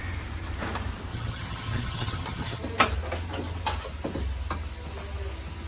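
Scattered clicks and knocks of hands working wiring and metal inside a car's open tailgate frame, the sharpest a little past two and a half seconds in, over a steady low hum.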